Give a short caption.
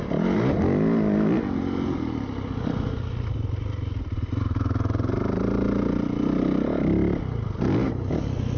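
2019 Yamaha YZ450FX's 450cc single-cylinder four-stroke engine revving up and down as the dirt bike is ridden around a motocross track.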